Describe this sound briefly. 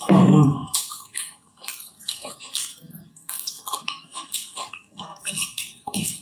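Close-miked eating sounds.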